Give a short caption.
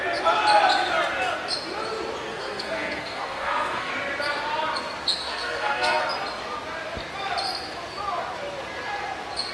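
Crowd murmur and scattered voices echoing in a high school gymnasium while play is stopped, with a few short high squeaks and taps typical of sneakers on a hardwood court.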